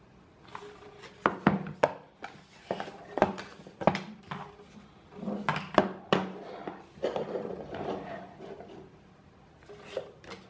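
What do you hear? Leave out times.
Handling noise from the contents of a Chromecast 2 box on a wooden desk: a paper leaflet, cables and a plastic power adapter are picked up and put down. The sound is irregular clicks and knocks, with short stretches of rubbing.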